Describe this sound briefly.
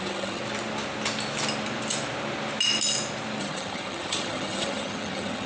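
Scattered light knocks and clicks from handling a cutting template and cut foam discs on a wooden work stand.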